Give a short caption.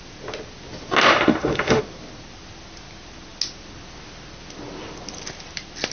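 Small metal clicks and scrapes from a spring bar tool working the micro-adjustment on a steel watch bracelet clasp.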